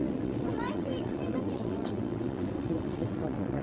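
Steady rumble of a Delhi Metro train, with a brief high squeal near the start and voices of other passengers.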